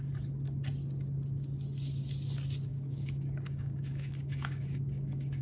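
Origami paper rustling and crinkling as it is folded and creased by hand against a tabletop, in many short crisp rustles, over a steady low hum.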